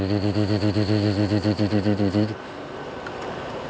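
A man imitating a diesel engine's sound with his voice: a low, steady droning hum with a slight regular wobble that lasts about two and a half seconds and then stops abruptly. Faint background noise follows.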